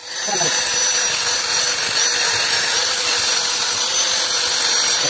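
Angle grinder motor and disc running steadily with a high-pitched whine, coming up to speed just after it starts.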